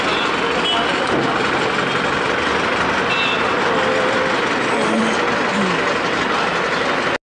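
Steady road traffic noise with vehicle engines running and indistinct voices; a single sharp knock about a second in.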